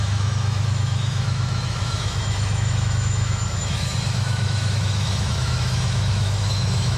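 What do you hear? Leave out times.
Several CSX diesel freight locomotives running as they roll slowly past, a steady low engine rumble that pulses gently.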